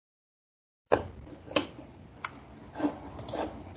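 Computer mouse clicking a few times as sharp separate clicks, with softer knocks and rustle near the end. The sound comes through a video-call microphone that gates down to dead silence when nothing sounds.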